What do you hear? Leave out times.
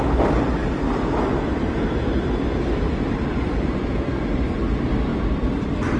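R46 subway train pulling out of the station.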